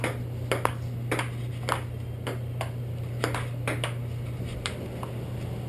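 Table tennis rally: a plastic ping-pong ball clicking off paddles and the table about a dozen times in a quick, uneven rhythm, stopping about four and a half seconds in. A steady low hum runs underneath.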